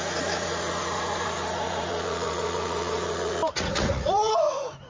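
Car engine running steadily with bolts poured in as its oil. About three and a half seconds in, a sudden loud clatter ends the steady running, followed by a short yell.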